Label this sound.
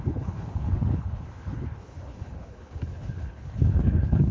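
street noise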